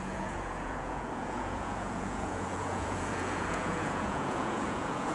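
Steady rushing traffic noise that slowly grows a little louder, with a low drone underneath.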